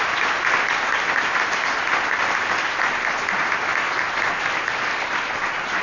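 Audience applauding: a steady round of clapping from many people.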